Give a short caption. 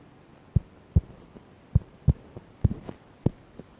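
Fingertip taps on a phone's touchscreen, picked up by the phone's own microphone.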